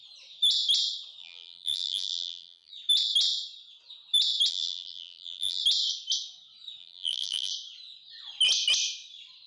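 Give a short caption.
Female rain quail calling.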